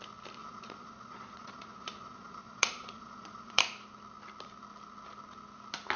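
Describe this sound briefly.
Blu-ray discs and a plastic Blu-ray case being handled: about ten scattered clicks and taps.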